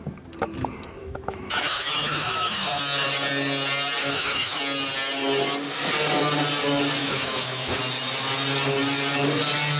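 Corded electric grinder starting about one and a half seconds in and running steadily as it grinds the edge of a cut-out in a steel car hood, with a brief dip near the middle as the tool eases off the metal.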